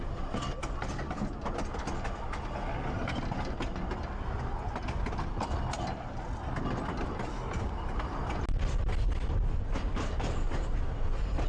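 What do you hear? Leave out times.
Narrow-gauge (750 mm) railway carriage running along the track, its wheels clicking and rattling over rail joints and points.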